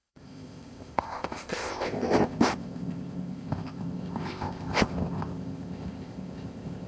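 Desert viper shifting and coiling in loose sand, its rough keeled scales giving a dry rasping scrape that is strongest about one and a half to two and a half seconds in, with a few sharp clicks. A steady low hum runs underneath.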